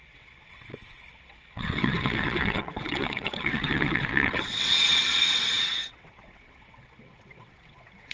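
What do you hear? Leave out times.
A scuba diver breathing through a regulator underwater.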